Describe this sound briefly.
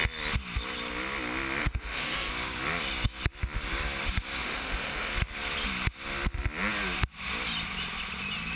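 Dirt bike engine heard from on board, revving up and falling off again and again as the rider accelerates and backs off around the motocross track, with many sharp knocks throughout.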